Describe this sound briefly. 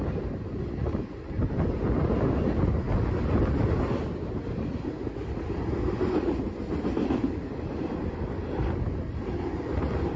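A train running on the rails.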